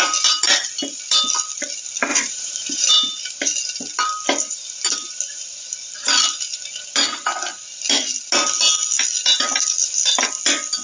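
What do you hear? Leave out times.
A spatula stirring whole garlic cloves and shallots as they sauté in a little oil in a stainless steel pan.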